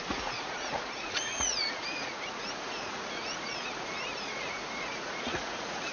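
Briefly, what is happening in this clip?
Birds calling again and again in short, arched, rising-and-falling calls over the steady rush of a river.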